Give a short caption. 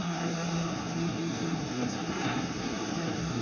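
Hydraulic pump of a radio-controlled scale CAT 336 excavator running with a steady whine that dips and comes back as the boom and bucket move, with a few sharp clicks of the bucket working the stony soil.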